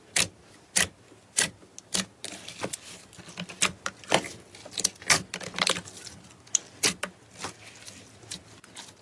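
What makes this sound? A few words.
slime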